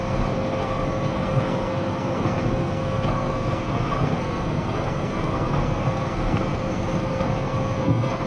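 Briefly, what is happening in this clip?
Box truck cruising at highway speed, heard from inside the cab: a steady drone of engine and tyre noise on a wet road.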